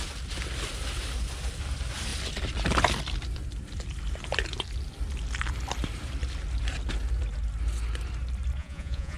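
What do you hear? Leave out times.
Splashing and sloshing in shallow muddy water as hands move among stranded snakehead fish, with irregular sharp splashes and wet squelches.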